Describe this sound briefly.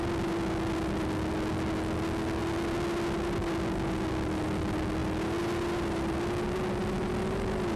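Racing quadcopter's electric motors and propellers whining, recorded through its onboard Mobius camera, holding a steady pitch with small dips and rises as the throttle changes, over a constant rushing noise.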